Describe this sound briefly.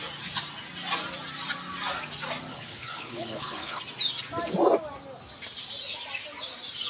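Many birds chirping at once, with a few louder, lower calls standing out, one of them falling in pitch.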